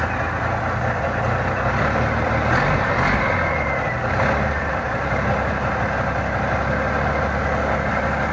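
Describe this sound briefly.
Mack R686ST dump truck's diesel engine idling.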